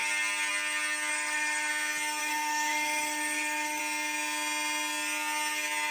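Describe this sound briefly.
Fire alarm horns sounding on a continuous (steady, not temporal) signal: a Federal Signal Vibratone horn together with an electromechanical horn, a very loud unbroken blare of several overlapping pitches.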